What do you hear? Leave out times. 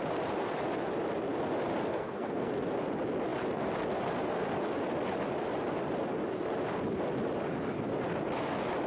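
Rough surf breaking and washing up a sandy beach, with strong wind blowing over the microphone: a steady, loud rush that swells gently as each wave breaks.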